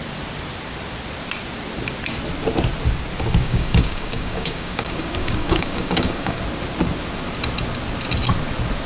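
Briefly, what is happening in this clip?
Small metal parts of a model engine kit being handled and fitted: irregular light clicks and clinks of metal pulleys and a hex key against the engine's front.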